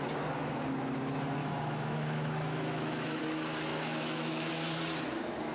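Race pickup truck's engine running at speed around the track: a steady, loud drone with small shifts in pitch, its note dropping briefly about five seconds in.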